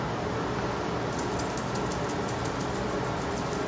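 Quick, faint brushing strokes of a makeup brush against the face, starting about a second in, over steady room hiss.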